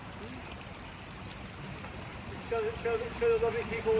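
Indoor swimming pool ambience: a steady wash of water noise across the pool hall. From a little under three seconds in, a voice starts speaking.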